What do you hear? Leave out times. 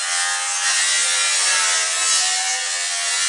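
Corded circular saw cutting through 15-inch corrugated plastic culvert pipe as the pipe is turned, the motor's whine wavering up and down under load.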